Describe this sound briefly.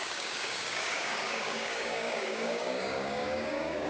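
Ducati Panigale 1199 V-twin World Superbike engine held at steady revs for a practice start.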